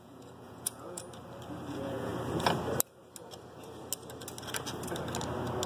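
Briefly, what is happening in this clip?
Sharp metallic clicks and scrapes at irregular intervals as a screwdriver works a steel snap ring into its groove around a truck transmission's input shaft.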